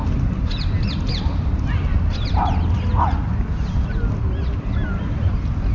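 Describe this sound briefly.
Small birds chirping in quick runs of high, short notes.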